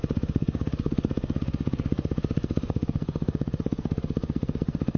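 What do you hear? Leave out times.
Yamaha 250 dirt bike's single-cylinder engine running steadily.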